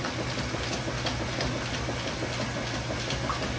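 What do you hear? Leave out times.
Kenmore top-load washing machine with a KitchenAid Dual Action Agitator running a wash cycle: a steady low motor hum under continuous churning water, with small irregular ticks.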